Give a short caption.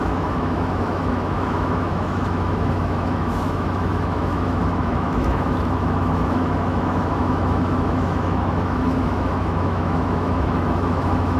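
Mazda Miata convertible driving with the top down: a steady low engine and road hum under open-air wind and tyre noise.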